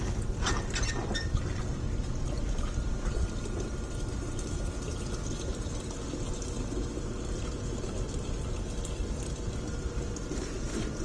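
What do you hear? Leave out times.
Steam boiler bottom blowdown: hot water and flashing steam rushing out of the blowdown valve and line as it is worked open and shut to flush sediment out of the fire-tube boiler.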